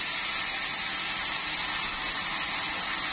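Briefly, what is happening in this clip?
Sawmill band headsaw running steadily while sawing a bengkirai hardwood log into boards, an even, unbroken noise of blade and wood.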